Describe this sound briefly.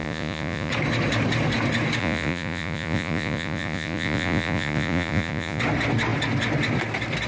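Rock crusher running under load: a steady machine drone with a dense, continuous crackle of stone being crushed.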